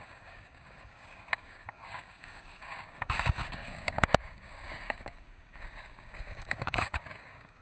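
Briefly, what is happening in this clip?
Wind rushing over the microphone of a camera worn by a rider swinging on a gorge swing, with scattered knocks and bumps.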